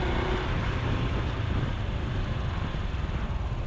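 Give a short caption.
Honda Super Cub C125's 125 cc air-cooled single-cylinder engine and exhaust running as the bike is ridden.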